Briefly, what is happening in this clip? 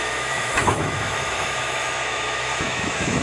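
Tracked armored bridge-launching vehicle running with a steady whine as its hydraulic launch arm works the steel scissor bridge.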